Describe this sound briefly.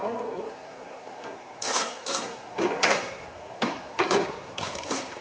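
Hand ratchet with a 7 mm socket backing out a headlight-assembly mounting bolt.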